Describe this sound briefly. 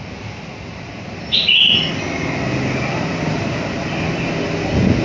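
Steady low background drone of street traffic.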